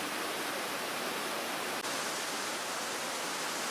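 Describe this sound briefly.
Steady rush of a mountain stream's waterfalls pouring over rocks into a pool, an even hiss of falling water.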